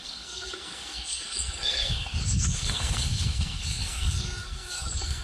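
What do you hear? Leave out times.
Riverside outdoor ambience with small birds chirping.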